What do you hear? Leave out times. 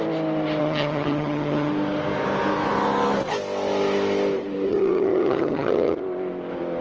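Race cars passing one after another at full throttle, their high engine notes gliding in pitch.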